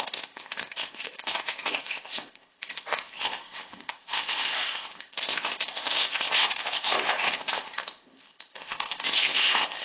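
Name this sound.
card pack wrapper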